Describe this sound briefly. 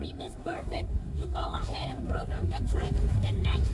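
Film soundtrack.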